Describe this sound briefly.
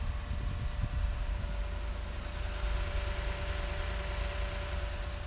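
Lexus GX 460 SUV idling steadily with a low hum.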